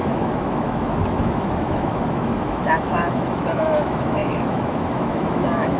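Steady car rumble, road and engine noise heard from inside the cabin, with a woman talking quietly over it from about three seconds in.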